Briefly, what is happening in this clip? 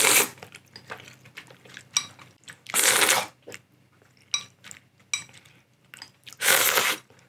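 Close-miked slurping of ramyeon noodles.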